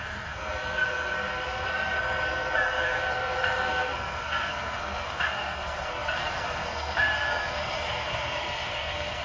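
HO scale model diesel locomotive's horn, played through its onboard speaker: one long blast lasting about four seconds, then four short toots about a second apart. Under the later toots the model train's wheels and motor rumble grows as it rolls closer on the track.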